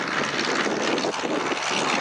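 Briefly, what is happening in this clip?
BAE Hawk T1 jet's Adour turbofan at take-off power.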